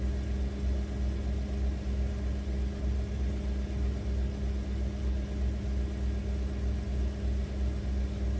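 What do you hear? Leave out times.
1991 Ford Econoline E350 van engine idling steadily, heard from underneath the van during a test run after its fuel tank selector valve was freed up.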